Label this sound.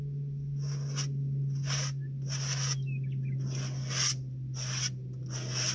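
paint strokes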